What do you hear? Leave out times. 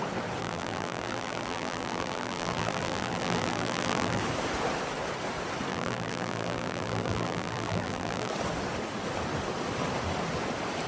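A steady rushing noise that swells gently in loudness now and then.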